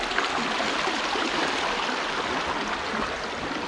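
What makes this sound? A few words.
stream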